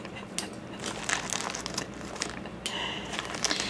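Clear plastic zip bag crinkling as a hand rummages in it for dried rose hips: faint, irregular rustles and small clicks.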